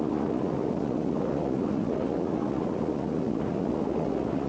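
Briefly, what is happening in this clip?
Jet aircraft in flight: a steady rushing noise.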